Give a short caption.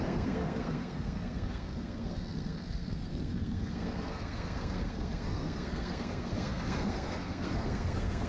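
Waves washing and splashing against the jetty rocks, with wind buffeting the microphone.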